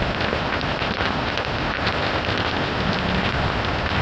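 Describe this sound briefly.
Rain falling steadily, with many separate drops ticking and dripping irregularly on hard surfaces.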